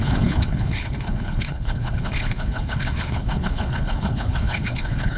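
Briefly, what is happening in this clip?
Small model steam engine running steadily with a fast, even beat. It has been hooked up to drive a small toy but does not have enough power to turn it.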